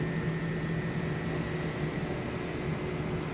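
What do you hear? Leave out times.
Steady mechanical hum and hiss of an indoor ice rink's room tone, level throughout, with a faint high thin tone over it.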